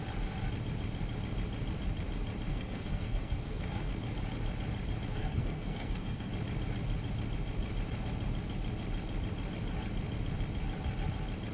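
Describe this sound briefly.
A motorhome's carbureted gasoline engine idling steadily at operating temperature, heard up close through the open engine cover in the cab. It is left running so the rebuilt automatic transmission's fluid level can be checked on the dipstick. A faint steady high whine sits above the engine note.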